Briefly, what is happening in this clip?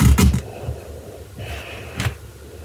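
A few short clicks and knocks from craft items being handled on a table.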